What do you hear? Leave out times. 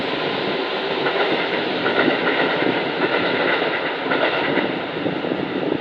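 Sanyo Electric Railway commuter train pulling away from the station.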